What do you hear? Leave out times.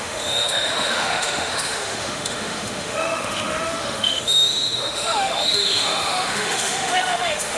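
Basketball game in a gym: the ball bouncing on the hardwood court and players' and spectators' voices echoing in the hall, with several short high-pitched squeaks.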